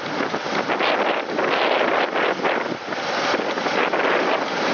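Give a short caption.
A CrossCountry Voyager diesel multiple unit running along the platform.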